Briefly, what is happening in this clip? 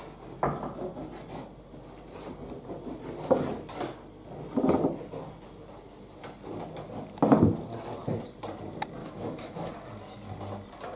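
Irregular wooden knocks, bumps and rubbing, with about five louder thumps spread through, as of doors and wooden floorboards in a small room.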